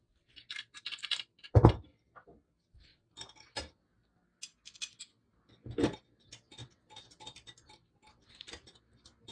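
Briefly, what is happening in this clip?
Small metal parts of a vintage mini balance scale clicking, clinking and scraping as they are handled and fitted together.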